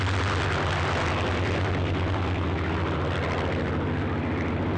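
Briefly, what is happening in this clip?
Supermarine Spitfires' V12 piston engines running loud and steady as the fighters fly past and turn overhead, their engine note shifting in pitch as they pass.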